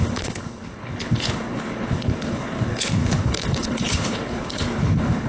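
Thin plastic protective film being peeled off and handled on an Apple TV 4th generation's casing, crackling in short irregular bursts, with two sharp clicks about half a second in as the loudest sounds.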